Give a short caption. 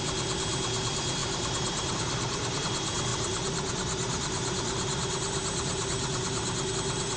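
Helicopter running on the ground with its two-blade main rotor turning: a steady engine and rotor drone with a constant high whine over it.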